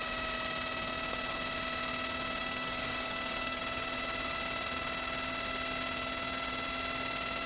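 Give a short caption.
Steady electrical hum and whine made of several stacked pitches, creeping slowly up in pitch, over a low hiss.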